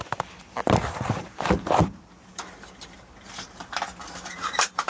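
Airsoft rifle firing and being handled: a handful of sharp clacks and knocks, the loudest about a second in and near two seconds in, with two more near the end.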